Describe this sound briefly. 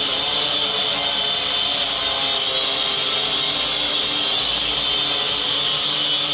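Cheerson CX-33S tricopter, a six-motor drone with upper and lower motors on each arm, hovering steadily. Its small motors and propellers make a continuous high whine, and their pitches drift slightly as it holds position.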